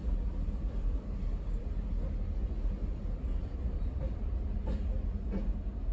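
Providence & Worcester diesel freight train passing over a grade crossing, with the steady low rumble of the locomotive's engine and steel wheels on the rails. A few sharp clicks come near the end as the locomotive goes by.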